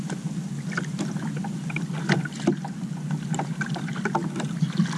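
Water sloshing against the hull of a small outrigger canoe, with a steady low rumble of wind on the microphone and scattered light clicks and knocks.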